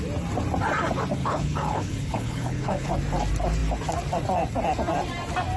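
Brahma chickens clucking: a steady run of short clucks, about three or four a second, with one longer held note near the end.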